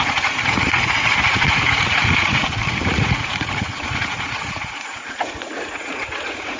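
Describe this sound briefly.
Mountain bike rolling along a dirt road: wind buffeting the camera's microphone over the rattle of tyres and frame.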